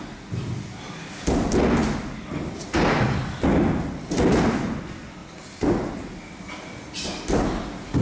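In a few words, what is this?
thuds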